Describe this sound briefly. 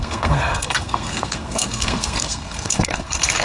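Keys jangling with a series of sharp clicks and knocks as someone handles them while getting into a pickup truck's cab.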